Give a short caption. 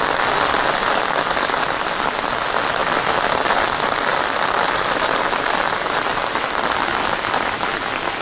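Typhoon rain falling steadily, with sharp drop impacts ticking here and there.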